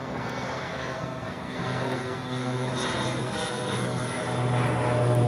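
Airplane on approach to land passing low overhead, its engine noise growing steadily louder.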